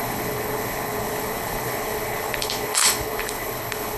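Sony a6000 mirrorless camera's shutter firing at a slow quarter-second shutter speed: one short, quiet click about three seconds in, with a few faint ticks just before it.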